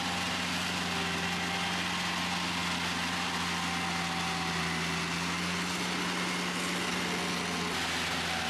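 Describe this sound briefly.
Kubota tractor's diesel engine running steadily under load as it drives a rear rotary tiller through a flooded paddy field. The engine's pitch steps up or down abruptly a few times.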